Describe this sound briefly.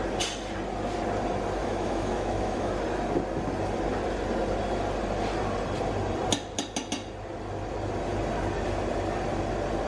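A metal spoon clinking against stainless steel food pans and a metal ladle as seasonings are scooped.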